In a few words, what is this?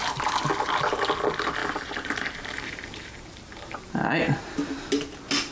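pouring water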